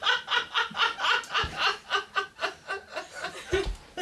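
A man laughing hard in quick, repeated bursts, about four a second, trailing off near the end.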